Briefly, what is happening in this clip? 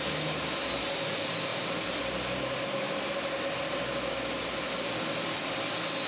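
Toyota Celica TA22's turbocharged 3T-GTE four-cylinder engine running under load on a chassis dyno.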